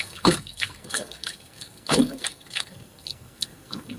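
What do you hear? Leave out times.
Water sloshing and slapping against the hull of a small boat, with irregular knocks and clicks.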